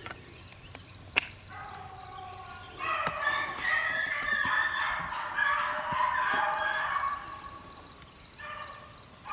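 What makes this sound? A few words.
beagle pack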